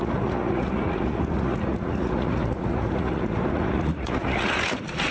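Vehicle engine and road noise heard from inside the cab: a steady drone with a faint hum. Near the end come two or three sudden loud noisy bursts, as a vehicle close alongside throws up slush spray or strikes.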